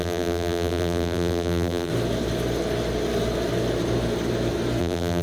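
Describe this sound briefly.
Steady hum of a rolled-ice-cream machine's refrigeration unit, its compressor and fan running to keep the steel cold plate frozen.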